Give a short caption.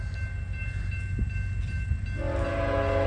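Air horn of an approaching BNSF ES44DC diesel locomotive sounding a chord for the grade crossing.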